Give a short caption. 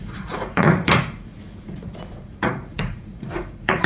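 Wooden game discs knocking and clicking against a wooden tabletop as they are picked up and turned over, in a series of light, separate knocks.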